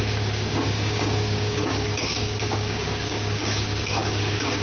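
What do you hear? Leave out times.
Long metal spoon scraping and clinking irregularly against a black kadai while stirring onions and tomatoes frying in oil, with the oil sizzling.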